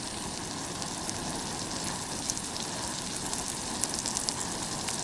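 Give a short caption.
Sirloin steak sizzling in hot peppercorn butter in a frying pan.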